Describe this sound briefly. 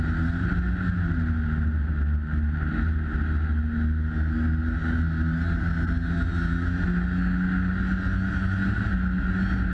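Polaris 340 Classic snowmobile's two-stroke engine running steadily under way, its pitch rising and falling a little as the sled moves along.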